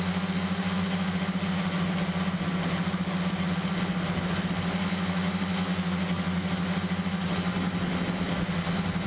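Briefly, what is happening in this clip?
Motors and propellers of a radio-controlled multicopter, heard from its onboard camera, humming steadily at a fairly constant pitch.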